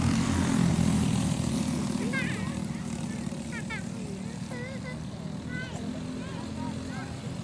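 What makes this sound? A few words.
go-kart engine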